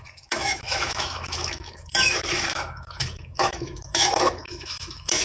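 A metal spoon stirring meat and potatoes in a thick curry in a metal wok, scraping and clinking against the pan several times.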